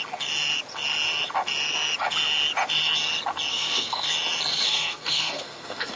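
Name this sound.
parrot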